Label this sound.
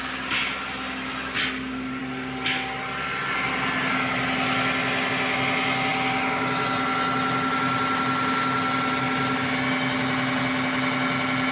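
excavator engine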